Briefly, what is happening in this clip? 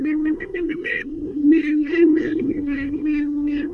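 Greater prairie-chickens on a lek: several males booming, a low hollow tone that overlaps and steps up and down without a break, with many short, higher calls repeated over it.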